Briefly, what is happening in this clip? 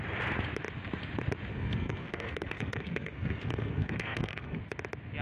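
Wind buffeting a handheld phone microphone on a moving bicycle, a dense rumble with frequent sharp crackles and clicks throughout.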